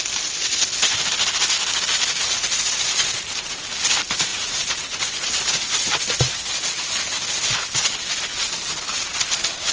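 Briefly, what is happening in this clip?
Hands in plastic gloves rubbing wet, soapy wool felt against bubble wrap: a continuous scratchy, crackly rubbing. This is the fulling of a felt slipper, working it down to size.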